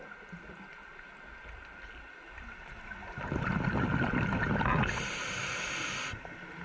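Underwater, a scuba diver exhales through the regulator: a loud gurgling rush of bubbles lasting about a second and a half, midway through, over a steady low hiss.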